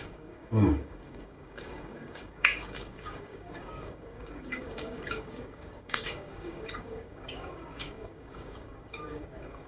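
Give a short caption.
Close-up chewing of raw leaves, with crisp crunching clicks and the rustle of fresh leaves being torn and handled.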